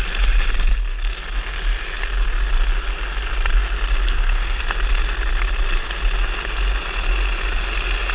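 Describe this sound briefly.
Wind buffeting the rider's camera microphone over the steady rolling noise of a drift trike's wheels on asphalt at speed downhill.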